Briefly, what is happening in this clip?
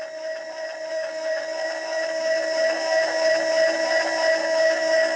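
Milling machine table driven by a small electric motor, traversing the vise past a dial indicator while it is trammed.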